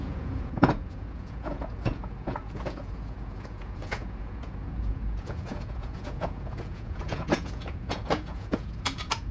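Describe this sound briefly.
Scattered metallic clinks and knocks as a ZF 6HP26 automatic transmission is worked loose from the engine and lowered on a transmission jack, over a steady low hum. The knocks are most frequent in the first two thirds and thin out later.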